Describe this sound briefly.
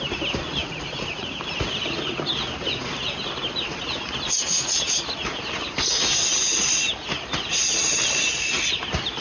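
A large flock of two-day-old broiler chicks peeping continuously, many high, short peeps overlapping into a steady chorus.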